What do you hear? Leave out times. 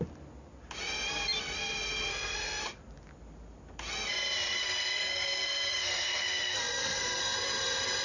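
The electric motor driving a homemade conveyor belt, running with a steady whine and stopping and starting abruptly several times.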